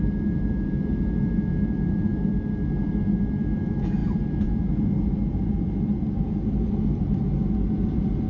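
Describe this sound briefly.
Steady cabin rumble and hum inside a Boeing 757-200 during pushback, with faint whining tones above it.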